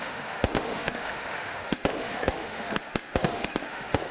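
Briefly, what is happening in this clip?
Broekhoff Tornado Superset consumer firework cakes firing continuously: a rapid, irregular string of sharp bangs over a steady hissing of burning stars.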